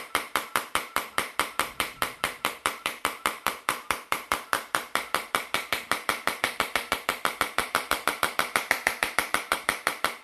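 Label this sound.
tapping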